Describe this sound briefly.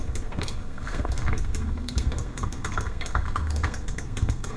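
Computer keyboard keys being tapped in irregular clusters of clicks, the sound of shortcut keys being pressed while editing a 3D mesh.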